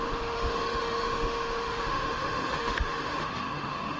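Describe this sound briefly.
Steady whir of woodworking shop machinery running, with a steady hum.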